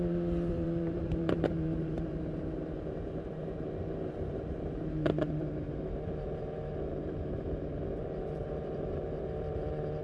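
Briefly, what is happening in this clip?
BMW S1000R's inline-four engine through a full Akrapovic exhaust, heard from the rider's seat with low wind rush.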